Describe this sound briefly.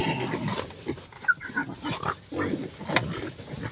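Several Berkshire pigs grunting irregularly as they jostle in a crowded pen.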